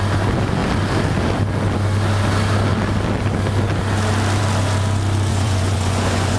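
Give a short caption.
40VM vibratory pile hammer clamped on a pile, running continuously as it drives the pile: a loud, steady, deep drone with an even hum.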